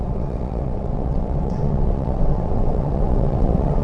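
A low, steady rumble that grows slightly louder over the few seconds.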